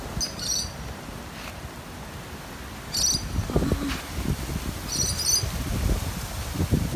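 Short high-pitched chirps, each a quick cluster of pulses, repeating every two seconds or so from a small chirping animal. Under them, wind rumbles on the microphone, louder in the second half.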